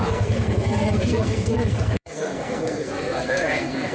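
Indistinct voices of several people talking at once, with a low steady hum under the first half that stops at an abrupt break about halfway through.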